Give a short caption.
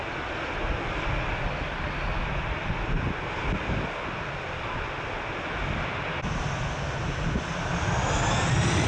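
Airbus A320-family airliner's jet engines spooling up for takeoff.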